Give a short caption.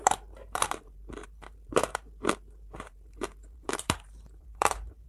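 Close-up bites and chewing of a chunk of dry Turkestan clay.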